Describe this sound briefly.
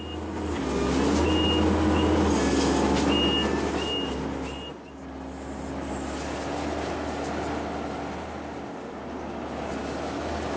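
Kubota compact track loader's diesel engine running under load, its pitch dipping and rising as the hydraulics work the tree puller.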